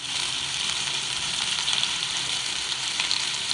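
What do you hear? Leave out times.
Tuyo (dried salted fish) frying in oil with onion, tomato and green chili, giving a steady sizzling hiss.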